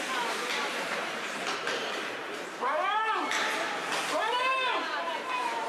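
Two drawn-out, high-pitched shouts from a spectator, each rising then falling in pitch, about a second and a half apart, over the steady background noise of an indoor ice rink during play.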